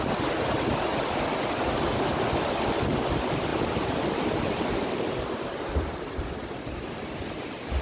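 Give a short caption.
Steady rush of water pouring through the weir on the Meuse, with wind buffeting the microphone.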